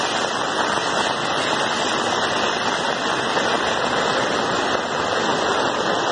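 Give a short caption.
Muddy floodwater rushing fast down a swollen river channel.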